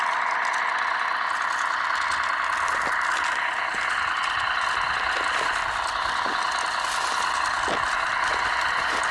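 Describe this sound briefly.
Radio-controlled model Peterbilt logging truck driving, its drive and sound running steadily with scattered clicks and crackles.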